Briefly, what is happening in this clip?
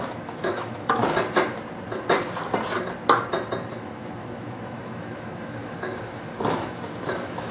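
Wooden spoon stirring a thick tomato and spice paste in an aluminium pot, knocking and scraping irregularly against the pot's bottom and sides, over a steady low hum.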